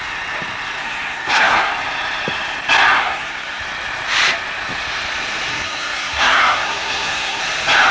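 Steam locomotive chuffing slowly as it moves at walking pace, one short exhaust beat about every second and a half, over a steady background hiss.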